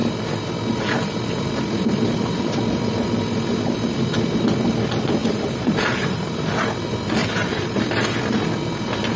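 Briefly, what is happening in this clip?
Wooden spatula stirring a thick milk and cornstarch cream in a pot, with soft scrapes and light irregular knocks against the pan over a steady low noise.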